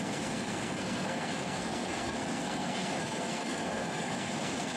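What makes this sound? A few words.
freight train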